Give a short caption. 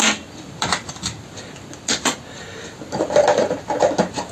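Hands rummaging through small fishing tackle in a plastic tackle box: scattered light clicks and rattles of small packets and parts being picked up and set down on a table.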